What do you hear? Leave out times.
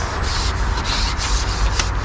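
Wind buffeting the microphone, a steady low rumble with patches of crackling, while small birds chirp in the background.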